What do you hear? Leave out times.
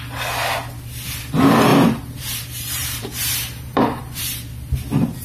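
Whisky poured from a glass bottle into a small glass tumbler on a wooden table: trickling and drips among scattered clinks and knocks of glass.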